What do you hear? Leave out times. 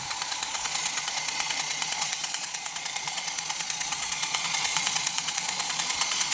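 Battery-operated 1960s TPS tin toy helicopter running: its small electric motor and gear train give a steady, high-pitched whir with a fine rapid rattle as the rotor spins.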